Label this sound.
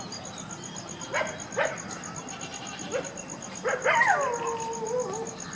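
insects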